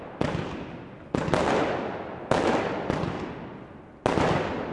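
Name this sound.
fireworks cake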